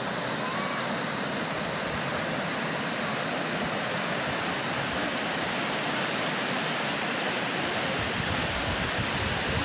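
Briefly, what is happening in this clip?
Shallow river rapids rushing steadily over rock ledges.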